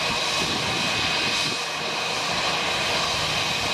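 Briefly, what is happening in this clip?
Airbus A320 jet engines running steadily as the airliner taxis close by, with a whine of high, steady tones over the engine noise.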